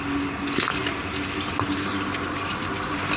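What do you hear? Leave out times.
Rubber mallet knocking on the back of a hatchet to split small pieces of wood on a log chopping block: about a dozen separate sharp knocks at an uneven pace.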